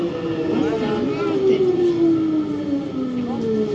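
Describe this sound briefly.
Siemens/Matra VAL 208 rubber-tyred metro braking into a station.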